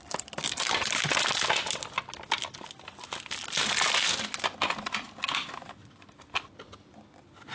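Cellophane shrink-wrap crinkling and tearing as it is peeled off a new TDK cassette case, in two main bursts, with a few light clicks near the end.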